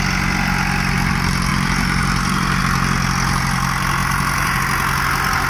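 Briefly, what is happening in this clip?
Mahindra tractor's diesel engine running steadily, driving a Jangeer mini combine thresher that is threshing grain, with the thresher's steady whirr over the engine.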